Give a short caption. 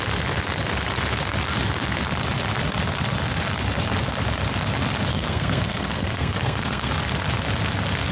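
Steady rain falling on a tiled rooftop floor and the leaves of potted plants: an even hiss made up of countless small drop taps.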